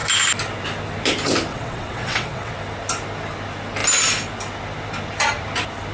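Metal clinks and rattles as the steel pedal rod is handled and fitted on an industrial sewing machine's metal stand: about eight short knocks at uneven intervals, the loudest near the start and again about three and a half seconds in.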